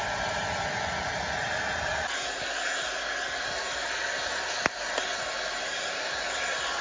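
Handheld electric hair dryer blowing steadily onto a horse's wet leg feathering, its sound shifting about two seconds in. A single sharp click about four and a half seconds in.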